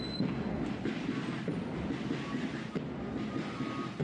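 Steady, rough noise of a marching street procession: feet on the road, with crowd and traffic noise around it.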